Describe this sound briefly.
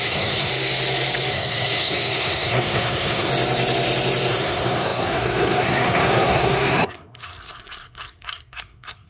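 An electric power tool's motor running steadily with a low hum.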